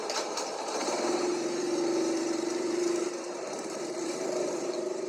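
Small motorcycle engine revving as the bike pulls away. Its note rises about half a second in, holds loudest for about two seconds, then eases off and fades.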